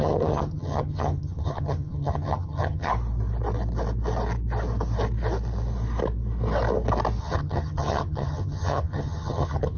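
Fingernails scratching and tapping on the fabric body of a leather-trimmed handbag, in irregular short strokes with a few sharper taps.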